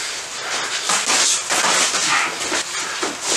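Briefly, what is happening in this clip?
Sparring with boxing gloves and shin guards: irregular sharp slaps and thuds of punches and kicks landing, with feet stepping and shuffling on foam floor mats.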